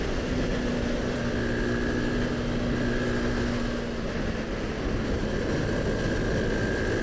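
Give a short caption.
SYM VF3i 185 scooter's single-cylinder engine running steadily at cruising speed while the scooter is ridden.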